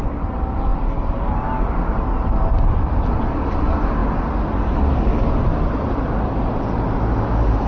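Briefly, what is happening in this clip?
Road traffic, with one vehicle passing close by.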